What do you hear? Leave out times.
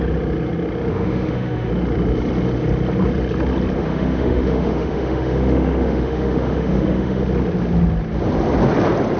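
Motorboat engine running at sea under way, with wind and water noise.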